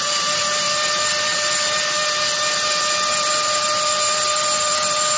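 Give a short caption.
Handheld pneumatic air pen buzzing steadily against the stone around an ammonite, a high tool buzz over air hiss.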